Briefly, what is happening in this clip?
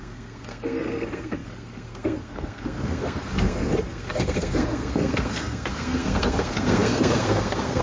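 Jeep Wrangler Rubicon crawling slowly over rocks and gravel in four-wheel low, its engine running with a steady low hum.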